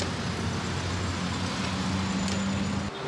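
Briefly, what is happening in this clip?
Road traffic noise: vehicles passing on a busy street.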